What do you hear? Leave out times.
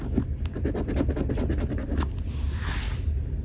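A large metal coin scratching the silver coating off a paper scratch-off lottery ticket: rapid, rasping strokes one after another.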